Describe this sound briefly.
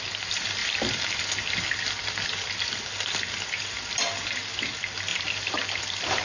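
Lamb kofta patties shallow-frying in hot oil in a pan.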